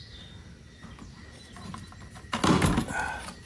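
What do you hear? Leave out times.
Handling noise from wires being pushed into a plastic trolling motor head housing.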